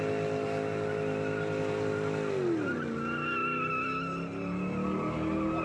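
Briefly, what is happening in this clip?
Lexus LS 400's V8 doing a burnout: a low rumble.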